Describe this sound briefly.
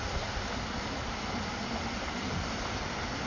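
Steady rumble and hiss of a vehicle in motion.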